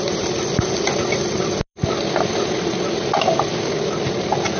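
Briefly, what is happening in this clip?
Chicken cutlets shallow-frying in hot oil: a steady sizzle with scattered small pops and crackles. A few sharp clicks of metal tongs come as the cutlets are lifted out of the pan. The sound breaks off briefly a few times.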